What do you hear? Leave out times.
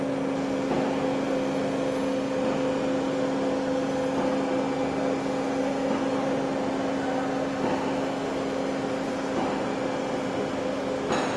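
Large industrial lathe running as it turns a heavy steel cylinder: a steady machine hum with a constant tone.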